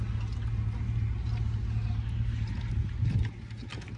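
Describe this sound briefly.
Tow vehicle's engine idling steadily close by.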